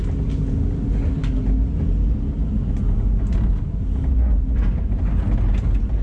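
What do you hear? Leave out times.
LiuGong excavator's diesel engine running steadily, heard from inside the cab, as the boom and bucket work through brush. Several sharp knocks and cracks stand out over the engine.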